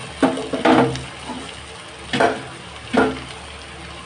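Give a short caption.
Boiled noodles being stirred and tossed with vegetables in a kadai, a spatula scraping and knocking against the pan over a low sizzle.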